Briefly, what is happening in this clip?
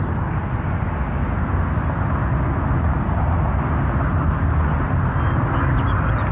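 Electric ducted-fan whine from the RC glider's FMS 50 mm fan.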